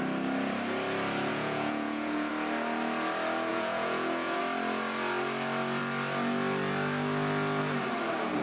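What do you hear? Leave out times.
Chevrolet LS7 427 cubic-inch V8 crate engine with Borla stack injection running on an engine dyno.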